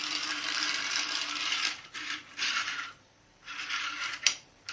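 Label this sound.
toy car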